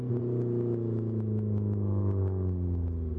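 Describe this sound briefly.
Volvo 740's red-block four-cylinder engine heard from inside the cabin, accelerating hard through the gears on a new 2.5-inch side-exit exhaust with a flex pipe and resonator.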